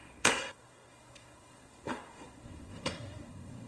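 Plastic push-pin fasteners snapping into an underbody hush panel as they are pressed home by hand: a sharp click about half a second in, then three quieter clicks roughly a second apart.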